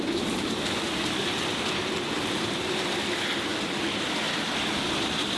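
Steady rush of strong wind and rough waves around a sailing yacht under way at sea, an even noise with no single event standing out.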